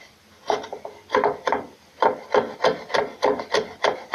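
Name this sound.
hand plane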